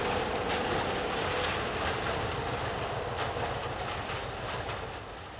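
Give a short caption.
A diesel-hauled passenger train's coaches clatter past at speed, their wheels clicking over the rail joints. The tail of the train.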